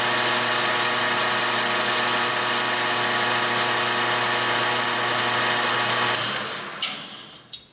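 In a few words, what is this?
lathe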